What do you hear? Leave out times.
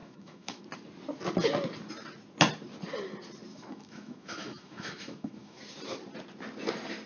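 Cardboard shipping box being opened by hand: flaps pulled back and cardboard rustling.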